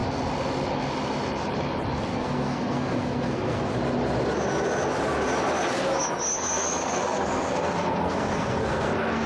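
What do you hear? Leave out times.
Armoured personnel carrier engine and running gear, heard loud and steady from close by as the vehicle moves.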